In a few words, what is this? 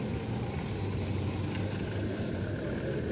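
background noise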